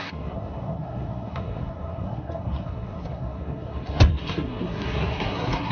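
Steady low road rumble of a moving vehicle, with one loud crash about four seconds in as a truck ahead smashes and breaks apart. A few lighter knocks of flying debris follow.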